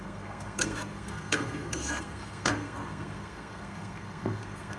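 A spatula stirring and scraping fried onions around a metal kadai. There are a handful of short scrapes in the first three seconds and one more, weaker, near the end, over a steady low hum.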